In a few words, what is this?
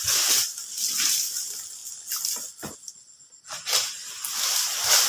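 dry leaves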